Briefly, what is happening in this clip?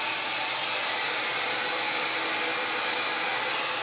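Shaper Origin handheld CNC router with its spindle running, a steady whirring hiss that holds an even level throughout, during a pocketing cut.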